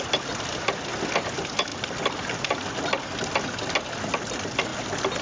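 Canal lock paddle gear being wound with a windlass, its ratchet pawl clicking evenly about twice a second over a steady rush of water.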